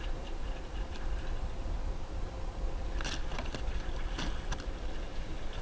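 Wind buffeting an action camera's microphone on an open sailboat deck: a steady, fluttering rumble, with a few sharp clicks a little past halfway.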